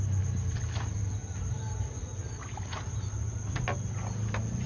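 Rice-field ambience: insects buzzing in a steady high tone over a low steady hum, with a few scattered light clicks.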